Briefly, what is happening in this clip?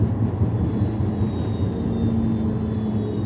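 Siemens Combino Plus tram running, with its traction motors whining over a low rumble of wheels on rail.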